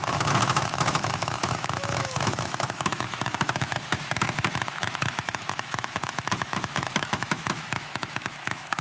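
Rapid gunfire from many rifles fired at once along a crowded firing line, with shots overlapping into a dense crackle. Toward the end it thins into more distinct, separate shots.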